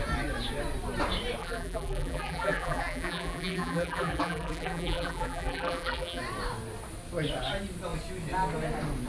Liyu Lake, Shoufeng Township - Tourists
At the lake, Tourists, Yacht region, Birdsong, Hot weather